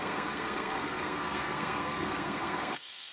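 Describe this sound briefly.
Marine diesel engine in a training engine room being started.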